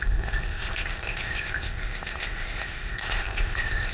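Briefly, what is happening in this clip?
Water dripping and trickling.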